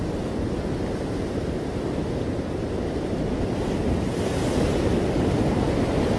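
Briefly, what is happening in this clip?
Ocean waves breaking and washing up a shore.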